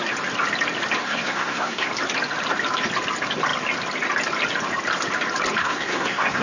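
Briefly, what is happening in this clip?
Steady rain falling, an even hiss made of many fine drop impacts that neither builds nor fades.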